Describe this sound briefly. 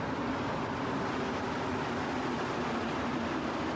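Montreal Metro Azur rubber-tyred train pulling out of the platform.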